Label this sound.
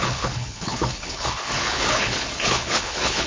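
frying oil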